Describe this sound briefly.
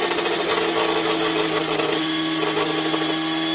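Indy Lights car's Mazda-AER turbocharged four-cylinder engine at speed, heard from the cockpit over a steady rushing hiss. Its pitch climbs slowly through a long pull, climbs again.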